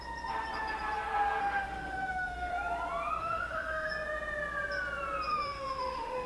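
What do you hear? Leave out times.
Emergency vehicle siren wailing.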